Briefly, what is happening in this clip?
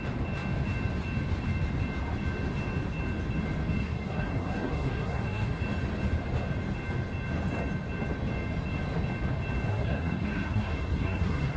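Freight train's boxcars and tank cars rolling past: a steady rumble and clatter of wheels over the rails.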